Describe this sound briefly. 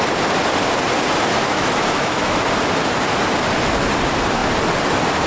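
Sea surf breaking on a sandy beach: a steady rushing wash of waves.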